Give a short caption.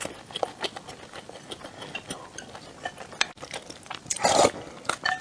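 Close-miked eating sounds: wet chewing and lip smacks as a run of small clicks.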